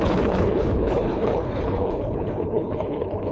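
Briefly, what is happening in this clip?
Harley-Davidson Sportster SuperLow XL883L's 883 cc V-twin engine running under way, heard close with wind noise on the microphone.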